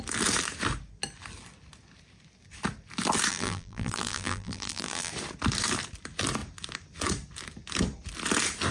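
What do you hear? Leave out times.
Slime being squeezed and pressed by hand, giving dense runs of crackling, crunching pops with a couple of short lulls.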